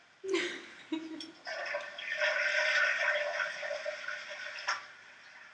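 Toilet flushing: a knock, then a rush of water for about three seconds that stops with a click.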